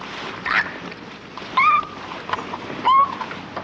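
A woman's short, high-pitched squeals of protest, three of them about a second apart, each rising in pitch, muffled by a hand held over her mouth and nose as she is forced to take a pill.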